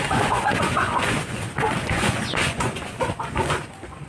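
A chicken clucking in short calls, mixed with sharp snaps and crackles of twigs and dry leaves underfoot in the undergrowth.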